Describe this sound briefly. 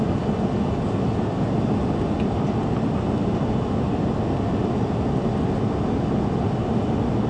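Steady, even cabin noise inside an Airbus A330-300 climbing after takeoff: the Rolls-Royce Trent 700 engines and the rush of air past the fuselage, heard from a window seat over the wing.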